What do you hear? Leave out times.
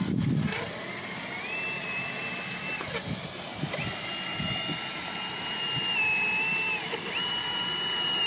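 The electric drive of a Premacon Liebherr 576 radio-controlled model wheel loader whines high as it drives back and forth. With each run the whine climbs to a steady pitch, holds, and drops away as the model stops.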